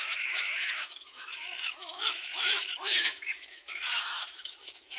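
Little black cormorant chicks crying in the nest, begging to be fed: rough, raspy calls in repeated bursts, the loudest run of them just before halfway.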